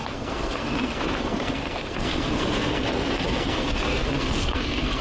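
Gravel bike tyres rolling fast over a dirt and gravel road, a steady rush of tyre noise with wind rumbling on the microphone.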